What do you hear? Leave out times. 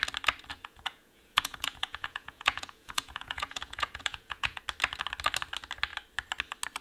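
Fast continuous typing on a Skyloong GK61 60% mechanical keyboard.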